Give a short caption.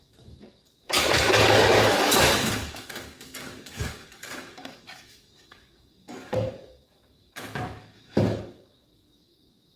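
A plywood panel handled against a steel tool-table frame.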